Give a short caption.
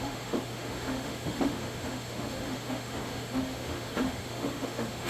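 Maytag washing machine running: a steady motor hum under a busy wash noise full of irregular knocks and clicks.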